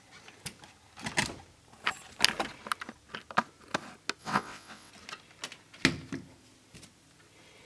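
Irregular clicks and knocks from a multimeter and its test leads being handled and set down on the TV's metal back panel, with a heavier knock about five and a half seconds in.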